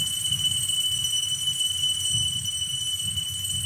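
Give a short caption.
Altar bells ringing without a break through the elevation of the chalice, the sign that the consecration has just been spoken. It is one steady, high, bright ring over a low rumble.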